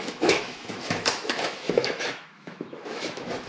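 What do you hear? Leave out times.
Kitchen knife slitting the packing tape on a cardboard box and the flaps being pulled open: a quick run of short scrapes, rips and taps.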